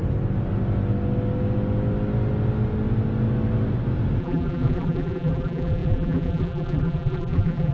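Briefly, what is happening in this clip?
BMW 530e xDrive's 2.0-litre turbocharged four-cylinder petrol engine accelerating at full throttle, heard from inside the cabin. Its pitch climbs and drops back at each upshift of the automatic gearbox.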